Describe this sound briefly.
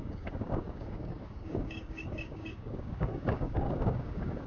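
Motorcycle running at low speed on a rough village road, its engine rumble mixed with wind buffeting the microphone.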